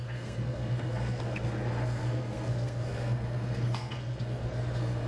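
Steady low hum of restaurant background noise, with a few light clinks of a fork against a plate.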